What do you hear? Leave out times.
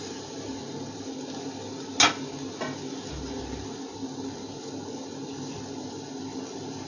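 Sugar syrup boiling steadily in a steel pot on a gas stove at high flame.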